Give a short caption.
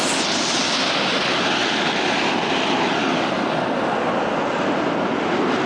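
Floodwater rushing and churning in a steady, loud roar.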